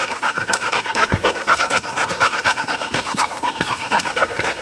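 A dog panting steadily in quick, even breaths, tired and hot from the climb.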